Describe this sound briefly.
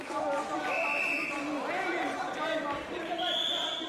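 Voices calling out across a large echoing hall.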